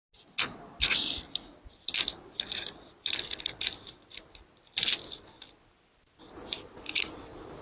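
Folded clothes being handled and shifted on a shelf: faint, crisp rustles and small clicks in short irregular bursts.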